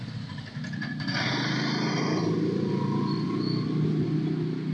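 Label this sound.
engine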